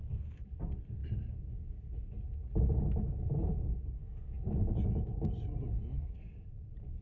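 Moving train heard from inside the carriage: a steady low rumble of wheels on the rails, swelling louder twice around the middle.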